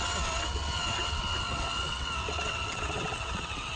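Steady, slightly wavering high whine of the handmade remote-controlled mini MF 385 tractor's drive motor as it pulls a heavily loaded sugarcane trolley, over a low rumble.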